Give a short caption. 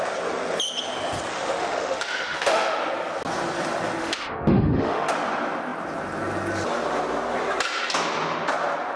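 Skateboard wheels rolling on a smooth concrete floor, broken by the sharp clacks of the board's pops and landings.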